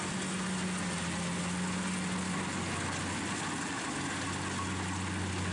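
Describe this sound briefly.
Kubota rice combine harvester running steadily as it cuts rice, its diesel engine giving a constant low hum with a wash of mechanical noise from the machinery.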